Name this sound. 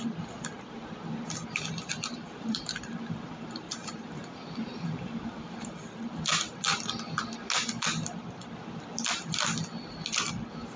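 Rubik's cube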